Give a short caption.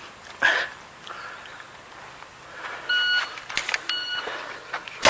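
A shot-timer beep.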